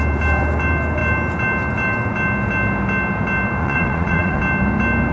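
Railroad grade-crossing bell dinging rapidly and steadily, over the low rumble of an approaching train.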